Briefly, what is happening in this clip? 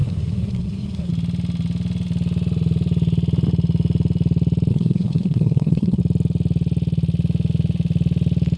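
Baotian Speedy 50cc scooter engine running through an aftermarket performance exhaust, heard right at the muffler.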